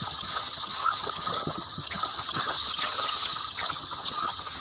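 A metal spatula stirring and scraping mango chutney in a steel kadai, with irregular clinks of metal on metal over a steady sizzle.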